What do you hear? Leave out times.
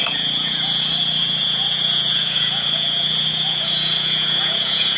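Forest ambience.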